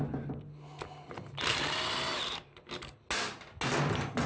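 Cordless impact driver running in two short bursts, spinning out the bottom bolt of an aluminum PowerGlide transmission's tail housing, with a few metallic knocks between the bursts.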